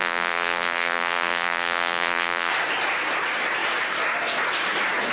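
Audience of students applauding steadily in welcome.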